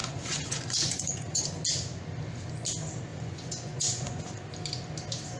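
Small cardboard toy box being opened and handled: scattered crinkles, scrapes and light taps, sharpest about 1, 2, 3 and 4 seconds in, over a faint steady low hum.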